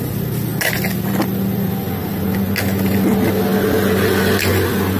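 Mud-caked plastic toys being picked up and handled, giving a few light clicks and knocks, over a faint steady low hum.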